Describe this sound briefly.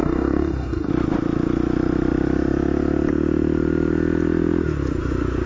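Bajaj Pulsar NS200's single-cylinder engine through an open Akrapovic exhaust with the dB killer removed, pulling away under acceleration.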